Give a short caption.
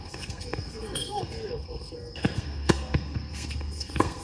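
Tennis serve.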